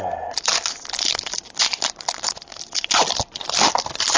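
Trading card pack wrapper being torn open and crinkled by hand: a run of crackling rips and crinkles, with a short falling squeak near the start.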